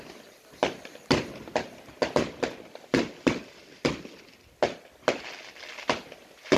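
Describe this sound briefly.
Aerial firework shells bursting in quick succession.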